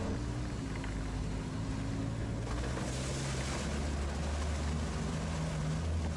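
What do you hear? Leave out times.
Sherp all-terrain vehicle's diesel engine running steadily under way.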